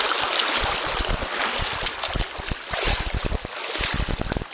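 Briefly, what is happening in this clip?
Running river water, a steady rushing and gurgling.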